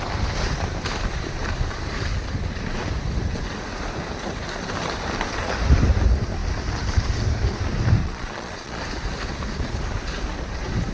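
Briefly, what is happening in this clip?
Wind buffeting the microphone as the skier descends, with skis hissing and scraping over packed, groomed snow.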